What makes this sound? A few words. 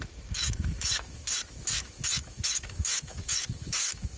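ratchet wrench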